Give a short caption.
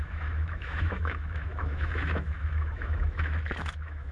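Water rushing and splashing along a Dart catamaran's hull as it sails at speed, with a constant low wind rumble on the microphone.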